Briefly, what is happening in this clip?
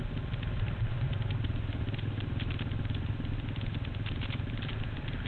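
Dirt bike engine running steadily at low trail speed, picked up by a helmet-mounted camera, with rattling and clicking from the bike and gear over rough ground.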